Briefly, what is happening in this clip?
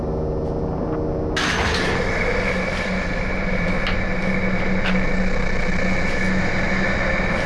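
Horror-film soundtrack.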